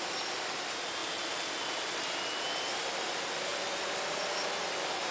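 Cheerson CX-20 quadcopter hovering low, its propellers giving a steady whir with a faint whine that wavers slightly in pitch as the throttle corrects, mixed with wind rushing over the microphone.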